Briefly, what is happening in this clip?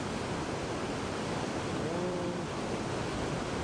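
Fast mountain river rushing over rocks in white-water rapids: a loud, steady rush of water.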